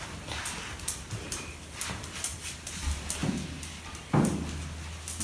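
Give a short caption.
Scattered, irregular clicks and light knocks: a Labrador's claws tapping on wooden decking and tile floor as it walks through a doorway, mixed with the knocks of a sliding door being handled.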